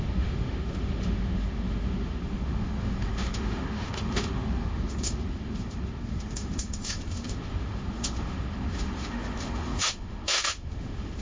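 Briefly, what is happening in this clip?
Freight train of autorack cars rolling past: a steady low rumble of wheels on rail.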